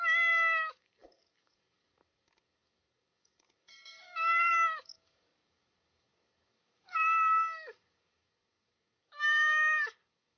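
A domestic cat meowing four times, each meow a little under a second long and fairly level in pitch before dropping at the end, with pauses of two to three seconds between them.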